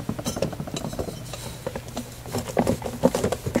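Small irregular clicks and light taps of hands and a polishing rag handling a brass ceiling-fan canopy, over a faint steady low hum.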